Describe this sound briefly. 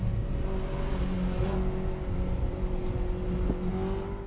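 Honda Civic's K20 inline-four engine heard from inside the cabin on track.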